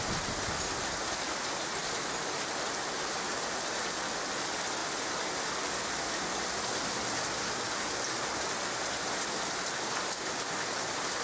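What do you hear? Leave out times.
Heavy thunderstorm rain pouring down in a steady, even downpour.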